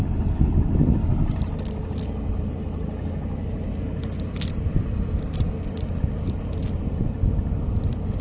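Fishing net being handled by hand: the mesh rustles and scrapes, and its sinker weights click against each other in scattered small clicks over a steady low rumble.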